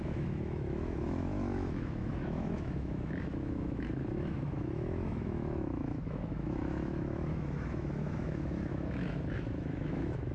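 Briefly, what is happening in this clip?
Dirt bike engine revving up and down as it is ridden over an off-road race course, heard from on board the bike, with occasional knocks and clatter.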